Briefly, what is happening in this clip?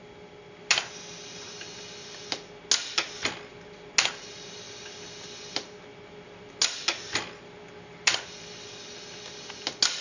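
Toroid hook-winding machine running as it winds wire onto a small core: a steady hum under sharp, irregularly spaced clicks from the hook and winding-head mechanism, some coming in quick groups of two or three.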